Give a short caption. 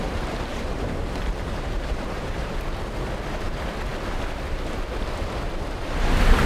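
Sea surf breaking on a rocky shore.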